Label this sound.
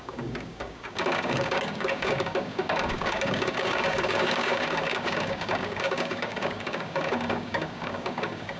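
rain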